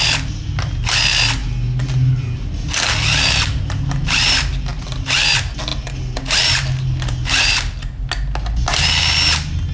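A handheld power driver spinning out the 8 mm valve-body bolts of a GM 4L80E transmission, in about seven short bursts of whine spaced one to two seconds apart.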